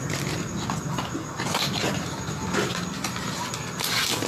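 Hands handling a cardboard product box and its packaging: scattered clicks and light knocks, the loudest about two seconds in, with a cluster of quick taps and rustles near the end.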